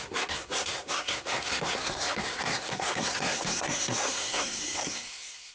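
A rapid run of rasping, scratching strokes, several a second, like a tool or pencil worked back and forth over a surface. They fade out after about five seconds, and a few last strokes come near the end.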